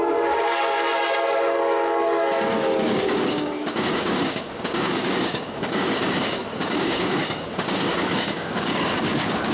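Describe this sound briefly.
Amtrak Hiawatha passenger train sounding three long blasts on its chime horn as it approaches; the last blast drops in pitch as the train passes.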